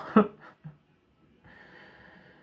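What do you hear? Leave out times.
A man's wordless vocal sounds.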